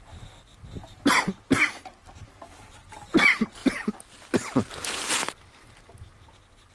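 A man gagging and coughing at the stench of a freshly opened can of surströmming (fermented herring): about five short retching heaves through the middle, then a longer breathy rasp.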